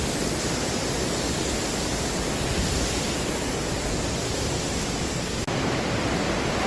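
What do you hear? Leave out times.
Rushing water of a rocky mountain river tumbling over rapids, a steady even rush with no let-up.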